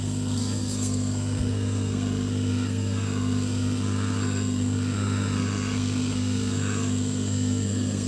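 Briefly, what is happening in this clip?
Hot air rework gun blowing steadily to dry a washed circuit board: a steady blower hum with a hiss of air.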